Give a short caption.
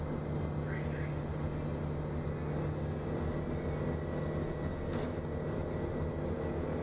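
A 2004 Gillig Low Floor 30-foot transit bus heard from inside the cabin while driving: a steady engine and drivetrain drone with road noise, holding a fairly even pitch.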